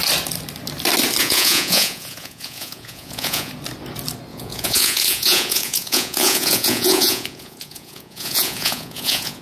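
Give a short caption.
Plastic parcel wrapping and packing tape crinkling and tearing in irregular bursts as a package is unwrapped by hand.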